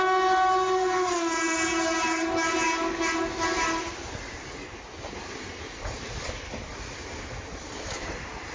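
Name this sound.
train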